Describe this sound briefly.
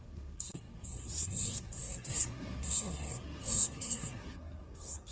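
Nestlings begging.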